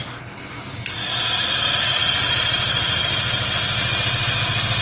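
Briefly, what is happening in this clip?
Small electric motor of a 3D-printed toy washing machine turning the drum through a belt and pulley, in a wash-cycle pattern.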